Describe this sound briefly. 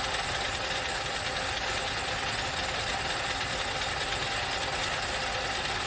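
Scania S truck's diesel engine idling steadily, heard close up under the chassis.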